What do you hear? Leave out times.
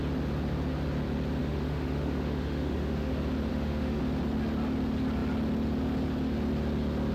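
Motorboat engine running steadily at speed, heard from inside the boat's enclosed cabin, with the rush of water and spray against the hull.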